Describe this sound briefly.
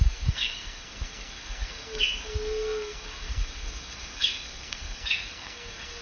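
Wild birds calling.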